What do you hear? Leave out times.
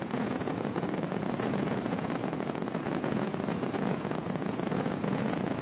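Aerial fireworks bursting in a dense, unbroken barrage of rapid bangs, one on top of the next.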